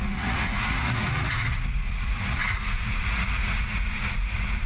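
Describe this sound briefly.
Mitsubishi Lancer Evolution IX's turbocharged 2.0-litre four-cylinder engine running while the car drives, with road noise, heard from inside the car. The engine note steps up and down in pitch as the revs change, and the hiss grows louder at several points.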